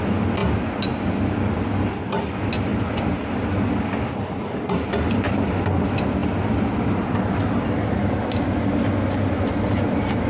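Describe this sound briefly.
A wrench clinking on the top bolt and lid of a 1950 Chevy truck's oil filter canister as the lid is loosened: scattered sharp metallic clicks.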